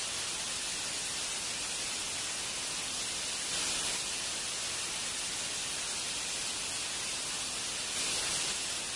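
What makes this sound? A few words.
hiss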